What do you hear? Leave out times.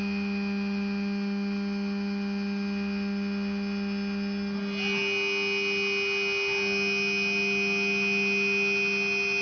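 MillRight Carve King CNC with a DeWalt router, milling quarter-inch aluminium plate with slow, conservative cuts: a steady whine of several tones at once.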